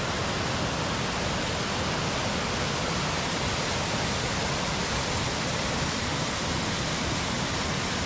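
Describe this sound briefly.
Steady rush of a small waterfall and rapids pouring over bare rock ledges.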